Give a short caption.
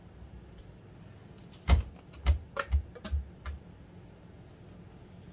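Kitchen containers and a measuring spoon being handled at the counter while salt is measured out.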